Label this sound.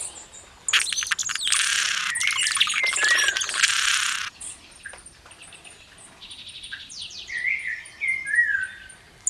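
bird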